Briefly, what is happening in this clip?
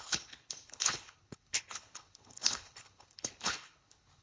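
Crackling and sharp irregular clicks of a thin plastic heart-shaped clay container being pressed and flexed while the clay is pried out of it, along with the clay tearing.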